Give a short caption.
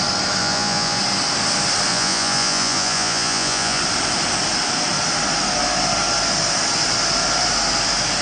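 Plastic profile extrusion line running: a steady mechanical whir and hiss with two faint steady whining tones.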